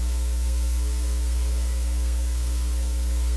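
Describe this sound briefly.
Steady low electrical mains hum, with a few faint higher tones sitting above it.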